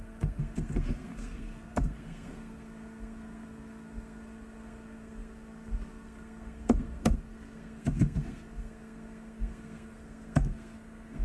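Computer keyboard and mouse clicks, a few in quick succession at first and then single clicks every second or two, over a steady low electrical hum.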